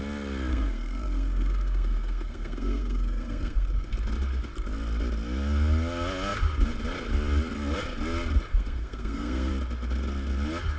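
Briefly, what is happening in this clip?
Dirt bike engine revving up and down repeatedly at low trail speed, rising and falling in pitch again and again as the throttle is worked over rough ground, with a steady low rumble underneath.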